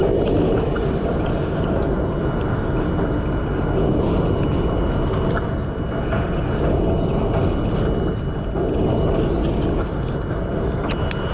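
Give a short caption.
R42 subway train running at speed over a steel bridge: a loud, steady rumble of wheels on rail. A faint steady high tone runs through it, and a few scattered clicks come and go.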